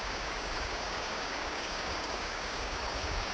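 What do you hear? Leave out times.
Small rocky brook rushing over stones and riffles, a steady rush of water.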